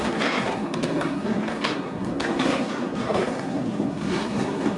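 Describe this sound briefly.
Komatsu hydraulic excavator's engine running steadily while its bucket tears into a steel-framed building.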